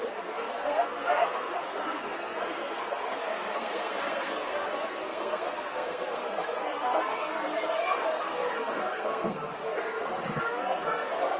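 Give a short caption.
A large colony of sea lions hauled out on rocks, many animals barking and calling at once in a dense, unbroken chorus.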